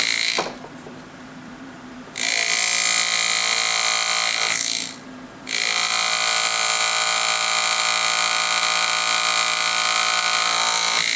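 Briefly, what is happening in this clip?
A powered engraving handpiece driving a graver into a gold signet ring to bright-cut the engraved letters.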